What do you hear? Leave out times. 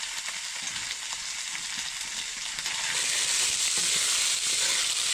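Spices being tempered in hot oil, sizzling and crackling steadily in a pan while being stirred, with scattered scraping clicks.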